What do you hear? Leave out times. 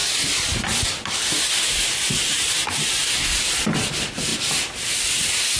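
Drywall being sanded by hand, the abrasive rubbing across the wall in repeated strokes with short pauses between them. There are a few light knocks along the way.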